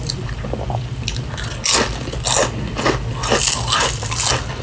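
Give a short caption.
A person chewing a burrito, with scattered moist clicks and smacks of the mouth.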